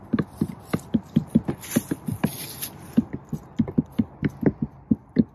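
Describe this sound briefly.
Hens pecking at the top of an upturned black plastic tub.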